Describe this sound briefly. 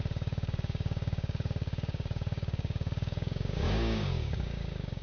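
BMW G310R's single-cylinder engine running steadily.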